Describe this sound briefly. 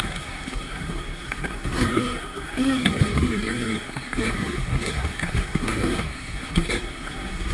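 Dirt bike engine revving up and falling back over and over as the throttle is opened and closed on the move, over a constant noisy rush.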